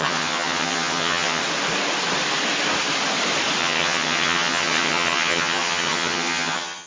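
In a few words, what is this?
creek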